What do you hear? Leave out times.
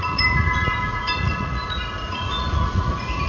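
Wind chimes ringing.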